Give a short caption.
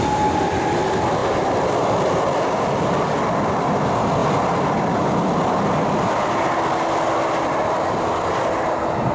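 Electric passenger train passing close by at speed: a loud, steady rush of wheels on rail, with clickety-clack from the track.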